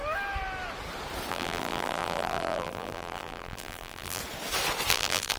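Small waves of the calm sea washing onto a pebble beach, with wind buffeting the microphone. Two short cries that rise and fall in pitch come near the start and about two seconds in. A cluster of sharp clatters and splashes comes near the end.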